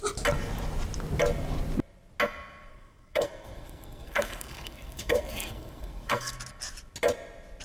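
Clock ticking, one tick about every second, with a low hum coming in near the end.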